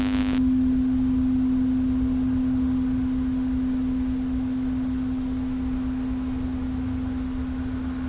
Rue de l'Église, Fontaine-Simon, France - Fontaine Simon - Église Notre Dame
Fontaine Simon (Eure et Loir)
Église Notre Dame
Le Glas